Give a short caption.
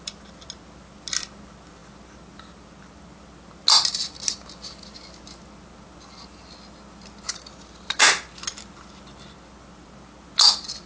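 Hard plastic gashapon capsules being handled: scattered clicks and snaps of plastic shells, a few of them sharp.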